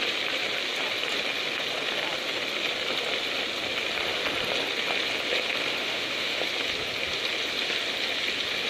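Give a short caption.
Mountain bike tyres rolling over a gravel dirt road amid a pack of riders: a steady gritty hiss with scattered small ticks.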